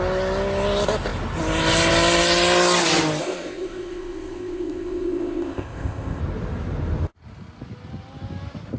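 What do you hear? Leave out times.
A run of short clips of cars with modified loud exhausts, the audio cutting abruptly from one clip to the next. In several of them the engine pitch climbs, holds and drops as it is revved.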